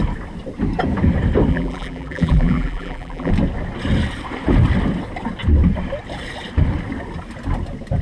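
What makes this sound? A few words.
boat hull water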